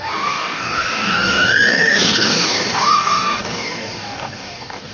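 Redcat Kaiju brushless RC monster truck accelerating: its motor and drivetrain whine climbs in pitch to its loudest about two seconds in, then drops and fades as the truck drives off.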